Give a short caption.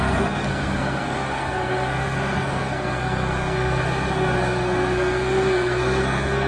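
Kubota M6040 tractor's diesel engine running steadily under light load as it pulls a loaded trailer through mud.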